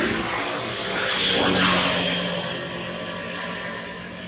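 A motor vehicle passing: its engine hum and rushing noise swell to a peak about two seconds in, then fade away.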